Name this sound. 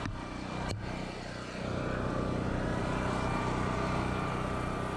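small engine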